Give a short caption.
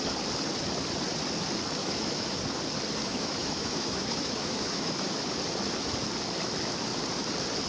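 Waterfall: a steady, unbroken rush of falling water, even in level throughout.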